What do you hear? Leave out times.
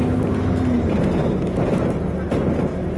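Interior sound of a moving bus.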